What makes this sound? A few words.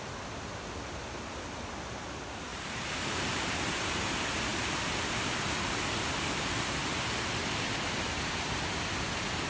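waterfall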